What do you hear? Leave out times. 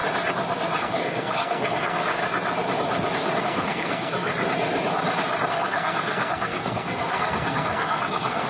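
Train running along the line, its wheels clattering over the rail joints under a steady rush of running noise.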